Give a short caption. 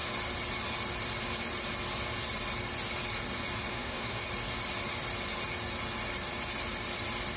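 Bench brake lathe's twin cutting bits shaving the faces of a spinning brake rotor, resurfacing it to true up the warp.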